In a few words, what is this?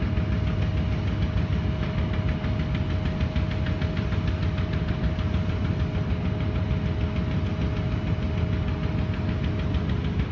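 crane engine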